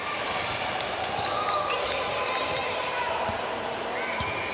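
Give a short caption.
A basketball dribbling on a hardwood gym floor under the steady chatter of players and spectators.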